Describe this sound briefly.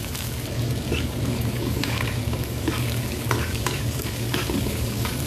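Sliced red onion and garlic sizzling in oil in a non-stick wok, stirred with a metal spoon that clicks and scrapes against the pan many times. A low steady hum runs underneath.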